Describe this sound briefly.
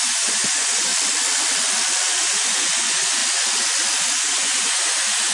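Sheep-shearing handpiece on a jointed overhead drive rod, running steadily as it cuts through the fleece: an unbroken high whir.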